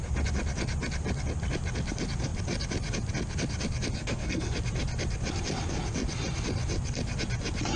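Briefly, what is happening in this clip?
Knife blade scraping a fatwood stick in quick repeated strokes, shaving off resin-rich dust for fire tinder.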